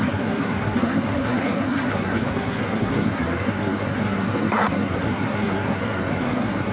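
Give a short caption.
A steady mechanical hum with a constant low drone, like a motor or fan running without change.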